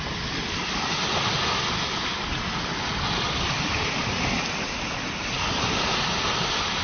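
Small waves breaking and washing up a sandy beach, the surf rising and falling gently, with wind on the microphone.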